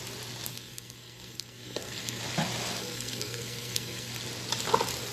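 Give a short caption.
Spaghetti, chicken and vegetables sizzling in a pot while they are stirred and tossed with a spatula and tongs.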